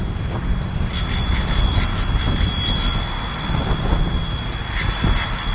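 Bicycle bell rung in two bursts of quick repeated strikes, about half a second in and again near the end, warning pedestrians walking in the bike lane ahead. Under it, a steady rush of wind on the microphone from riding.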